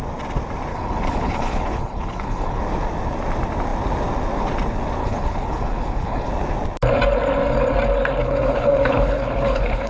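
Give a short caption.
Wind buffeting an action camera's microphone mounted on a moving mountain bike, with tyre rumble on asphalt, as a continuous loud rough noise.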